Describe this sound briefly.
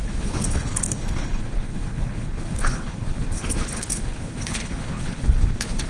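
Handling noise from screen mesh being pulled and pressed into a screen track: scattered light clicks, taps and rustles at irregular moments, over a low steady rumble.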